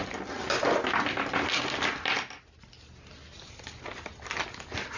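Jewelry pieces clinking and rattling as they are handled and set down: a run of sharp clinks for about the first two and a half seconds, then only a few soft handling clicks.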